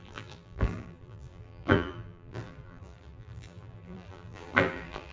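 Tarot deck being hand-shuffled, the cards slapping together in a few sharp taps, three louder ones about half a second in, one and a half seconds in and near the end.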